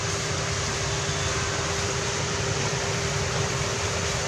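Electric pedestal fans running at speed to winnow paddy, a steady rush of blown air with a steady hum, as grain is poured through the airflow.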